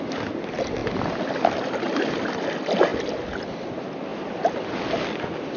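River water running and gurgling steadily, with a few short watery plops about a second or so apart.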